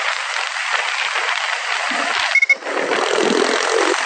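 Wind and road noise rushing over the microphone of a moving motorcycle, with a low engine rumble underneath. About two and a half seconds in there is a brief loud crackle, and near the end a large dump truck passes close by with a deeper rumble.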